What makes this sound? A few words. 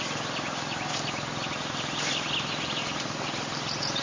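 bird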